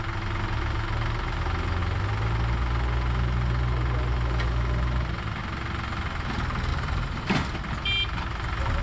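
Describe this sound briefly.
Diesel engine of a JCB backhoe loader running as it digs and loads soil into a tractor trolley, its note shifting up and down with the work over other idling engines.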